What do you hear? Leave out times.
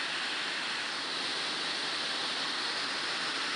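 Heavy downpour: dense, steady rain falling on trees and a roof, an even hiss with no let-up.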